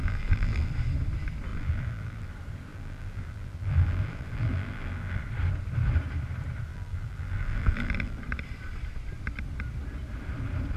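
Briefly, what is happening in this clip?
Airflow buffeting the microphone of a paraglider's camera in flight: a low rumble that swells and eases.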